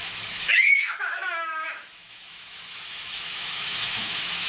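Soy-honey glazed chicken sizzling in a hot grill pan, the sizzle growing louder over the last few seconds. A short high-pitched cry sounds about a second in.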